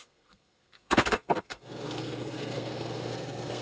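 A wooden mallet knocks sharply on a wooden block several times. About one and a half seconds in, a drill press starts running steadily as it drills into plywood.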